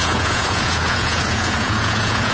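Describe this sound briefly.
Freight cars of a slow shortline train rolling past at a street crossing, a steady rumble of wheels on rail with scattered clicks and knocks.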